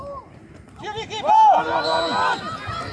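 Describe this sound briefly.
Shouting from players and spectators at a youth American football game, cut through by several shrill referee's whistle blasts.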